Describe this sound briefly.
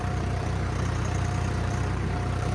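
Swaraj 855 4x4 tractor's three-cylinder diesel engine running steadily at about 1200 RPM while pulling an 11-tine cultivator, under light load, with a steady whine over the engine note.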